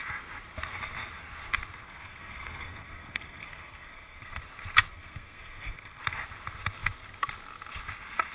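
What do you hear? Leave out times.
Skis sliding and scraping over snow on a fast downhill run, a continuous hiss with frequent sharp clicks and knocks, heard through a helmet-mounted camera with a low rumble of wind and buffeting.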